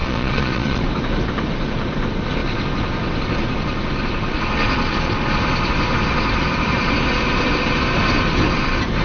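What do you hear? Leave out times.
Chenglong heavy truck cruising at speed, heard from inside the cab: a steady drone of engine and tyre noise with a faint whine over it.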